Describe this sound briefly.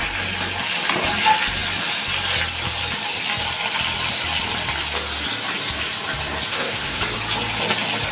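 Pieces of stingray fish sizzling steadily as they fry in hot oil in a kadai.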